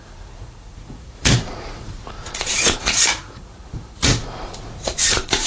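Vacuum desoldering tool (solder sucker) firing twice, about three seconds apart, each time with a sharp snap, then a quick cluster of scratchy clicks and air noise about a second later. It is pulling molten solder out of capacitor holes in a circuit board.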